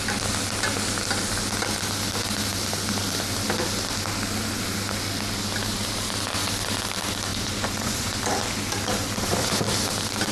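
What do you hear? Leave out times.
Rock ptarmigan carcasses, onion and carrot sizzling in a hot frying pan as they brown, with steady frying hiss and many small clicks of metal tongs turning them against the pan.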